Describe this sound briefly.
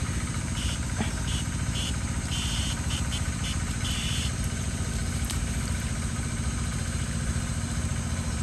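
Steady low drone of a small engine running.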